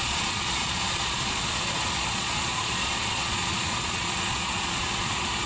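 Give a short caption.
Hydraulic lift of a large industrial paint mixer running as its crossbeam lowers on two hydraulic cylinders.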